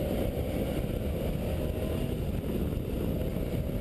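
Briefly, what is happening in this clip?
Motorcycle engine accelerating.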